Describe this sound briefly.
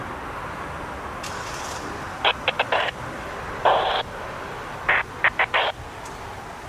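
Railroad scanner radio breaking in several times with short transmissions and squelch clicks, the thin, narrow-band sound starting and stopping abruptly, over a steady low background rumble.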